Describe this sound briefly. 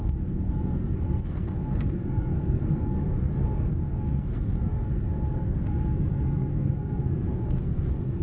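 Cabin sound of a Boeing 787-9 on its takeoff roll and lift-off, heard from a window seat over the wing: a loud, steady low rumble with a steady whine from the Rolls-Royce Trent 1000 engines at takeoff thrust.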